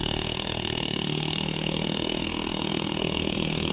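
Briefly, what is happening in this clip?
Pneumatic palm nailer hammering rapidly against a rust-seized tractor PTO shaft.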